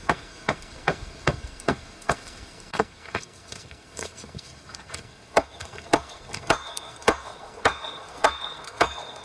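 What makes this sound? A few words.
wood sticks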